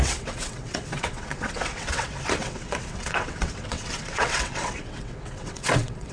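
Cardboard trading-card box being opened and its foil-wrapped card packs handled: scattered taps, clicks and light rustles, the sharpest about five and a half seconds in.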